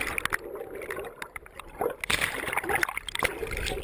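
Whitewater churning and gurgling around a camera at the waterline, with irregular splashes and bubbling. The sound cuts out for an instant near the end.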